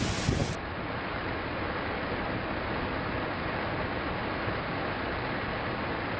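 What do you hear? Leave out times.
A tall waterfall's water falls and sprays down a rock face, making a steady rush like heavy rain.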